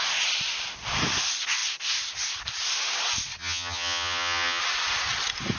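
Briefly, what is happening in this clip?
Fine-grit sandpaper rubbed by hand along a painted wooden veranda rail, a steady hissing scrape in long back-and-forth strokes with brief pauses. This is the final light sanding that freshens the weathered paint before a new coat.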